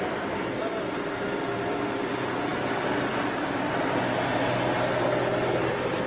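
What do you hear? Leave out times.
Steady background rumble and hum with faint, indistinct voices in it. No distinct strikes or rhythmic beats stand out.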